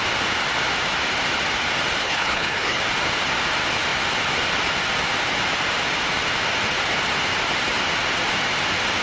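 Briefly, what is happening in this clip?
Steady jet engine and airflow noise inside the cockpit of an Aero L-39 Albatross in flight, its single turbofan heard as an even, unchanging hiss.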